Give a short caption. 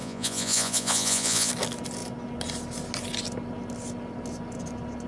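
Crackling and crinkling of a thin plastic sticker packet being opened and handled by hand, the stickers slid out of the sleeve.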